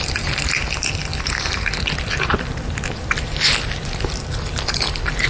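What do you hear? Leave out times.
A cat chewing and crunching dry kibble from a plastic bowl.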